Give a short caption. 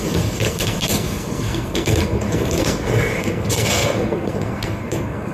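Small plastic makeup items, lipstick and lip-pencil cases, being picked through and set down on a table: irregular sharp clicks and knocks, a few louder ones.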